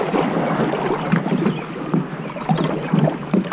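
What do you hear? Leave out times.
River water lapping and splashing against a kayak's plastic hull, an irregular run of small splashes and light knocks.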